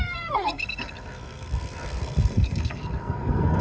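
A drawn-out, high-pitched cheering 'yeah' that falls in pitch and ends within the first second, followed by a low rumble of wind and the bike rolling over grass.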